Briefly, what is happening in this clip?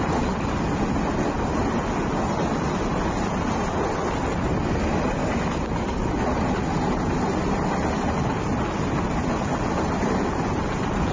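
Titas Commuter passenger train running at speed, heard from an open coach window: a steady rush of wheels on rail mixed with wind buffeting the microphone.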